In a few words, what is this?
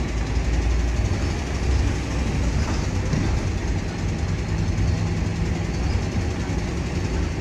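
bus engine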